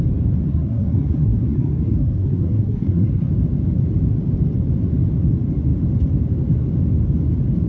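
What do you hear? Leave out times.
Steady low cabin rumble of a Southwest Boeing 737 climbing out after takeoff, its engines and the airflow heard from a window seat inside the cabin, with a faint steady whine above the rumble.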